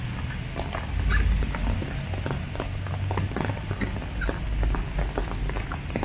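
Raindrops tapping irregularly on an umbrella overhead, many small scattered clicks, over a low steady rumble.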